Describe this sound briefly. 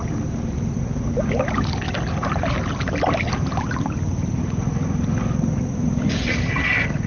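Shallow pond water sloshing and splashing as a person wades and moves about in a round tub boat, in irregular bursts.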